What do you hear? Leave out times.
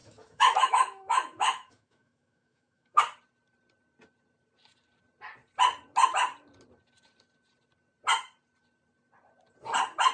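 A dog barking in quick runs.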